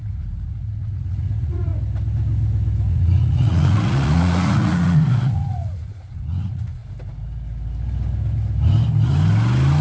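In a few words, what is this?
off-road buggy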